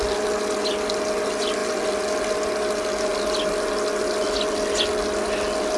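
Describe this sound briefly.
Small fountain splashing and trickling, over a steady two-tone hum, with a few faint scattered ticks.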